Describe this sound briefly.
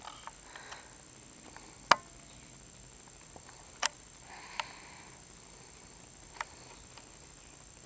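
Scattered sharp little clicks and soft fabric rustles as a long-haired Syrian (teddy bear) hamster scrambles over a bed comforter.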